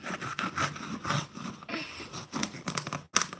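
Knife sawing and tearing through a soccer ball's cover: an irregular run of rough scraping and crunching strokes as the blade works through the outer layer into the foam beneath.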